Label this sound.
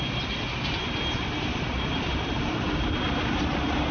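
traffic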